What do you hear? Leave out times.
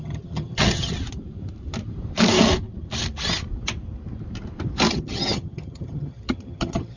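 A power driver running in about ten short, irregular bursts, with clicks and small knocks between them, as the 10 mm screws around a car door trim panel are backed out.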